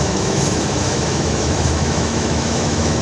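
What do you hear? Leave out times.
Cabin noise of a NABI 60-BRT articulated city bus under way: steady engine and road noise with a few brief rattles.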